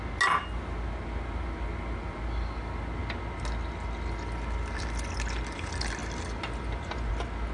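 Water poured from a pitcher into a glass blender jar holding blended mango. A single sharp glass clink about half a second in is the loudest sound.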